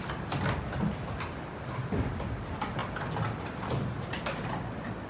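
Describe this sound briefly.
Sheep's hooves tapping and knocking on a slatted wooden floor as it walks and shifts about.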